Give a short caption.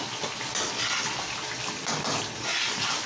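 A metal spoon stirring raw chicken pieces into a wet tomato masala in the pot: three sharp clinks of the spoon against the pot, each with short wet swishes of the stirring.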